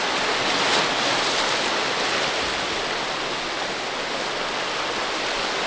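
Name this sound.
sea surf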